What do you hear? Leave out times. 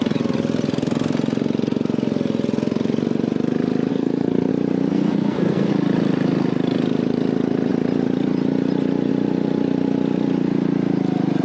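Go-kart engine running hard right behind the driver, its pitch rising and falling again and again as the throttle is opened and eased through the laps.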